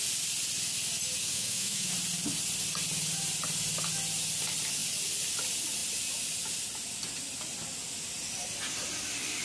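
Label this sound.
hiss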